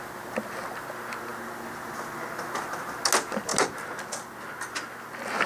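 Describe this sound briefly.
A few sharp, isolated clicks and knocks.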